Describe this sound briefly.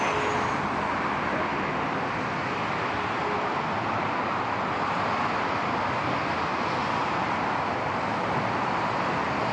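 Steady road traffic: passing cars and buses, a continuous rush of tyres and engines.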